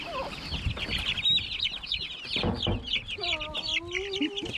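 A brood of young chicks peeping, many rapid high chirps overlapping without a break.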